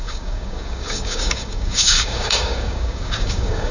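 Hands handling the plastic case of box-style FPV goggles: soft rubbing with a few small ticks, and one sharp click about two and a half seconds in.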